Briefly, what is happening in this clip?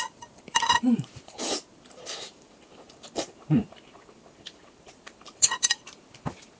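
Close-up eating sounds: chewing of spicy noodles, with scattered sharp clicks of metal chopsticks against a glass bowl.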